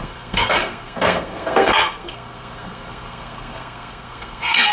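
A toddler clacking hard round coasters against a wooden side table: three sharp clacks with a short ring, about a second in and just before two seconds. Near the end another clack, and a baby's voice starts up.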